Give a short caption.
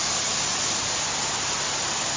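Steady outdoor ambience.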